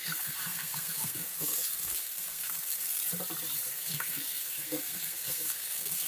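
Kitchen faucet running steadily, water splashing over carrots rubbed clean by hand under the stream and into a stainless steel colander in the sink, with a few small knocks.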